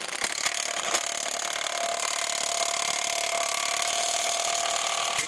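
Cordless impact wrench hammering as it drives a chain-type snap pipe cutter, the cutter wheels biting into a rusty steel pipe. It starts with a few sharp hits, runs steadily for about six seconds, then stops suddenly as the pipe parts.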